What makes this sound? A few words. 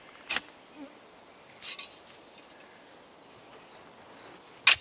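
insect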